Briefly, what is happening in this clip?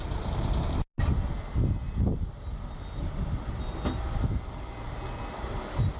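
Road traffic on a bridge, with wind buffeting the microphone as a heavy low rumble.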